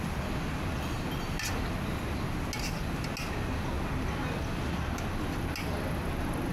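A metal fork and spoon clinking against a stainless steel compartment tray: four or five sharp, short clinks spread out over steady background noise.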